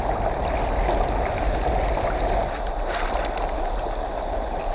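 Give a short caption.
Steady rushing of a shallow, rocky river current, with a low rumble underneath.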